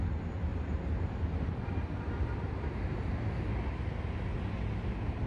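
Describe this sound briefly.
Road traffic on a city street: a steady rumble of passing cars.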